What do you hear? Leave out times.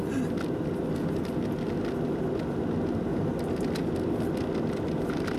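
Car driving at a steady speed, heard from inside the cabin: a continuous low rumble of tyres on the road and the engine, with faint clicks now and then.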